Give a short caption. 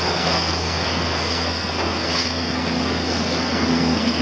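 Rigid inflatable boat underway at speed: its motor hums steadily under the rush of wind on the microphone and water churning in the wake.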